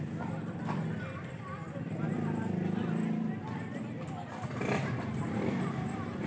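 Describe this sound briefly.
Indistinct voices over a steady low engine hum, with a few sharp knocks.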